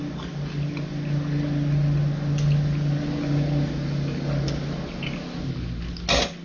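A person chewing a hot chicken wing, with small wet mouth clicks over a steady low hum. About six seconds in comes a sharp click, the loudest sound, followed by a short breathy hiss.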